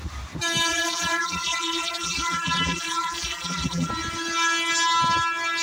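Locomotive horn sounding one long, steady blast of about five and a half seconds, starting about half a second in, over the knocking and rattle of the moving train.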